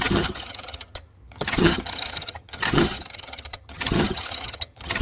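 49cc two-stroke mini dirt bike engine being pull-started about five times, roughly once a second, each pull a short rasping whirr of the recoil starter and cranking engine. It cranks but does not catch and run.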